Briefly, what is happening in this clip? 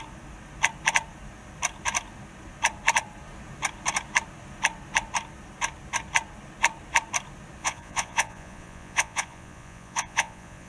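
Clock ticking.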